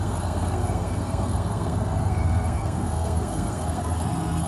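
Steady background hum and hiss with no distinct event; a faint low tone joins about four seconds in.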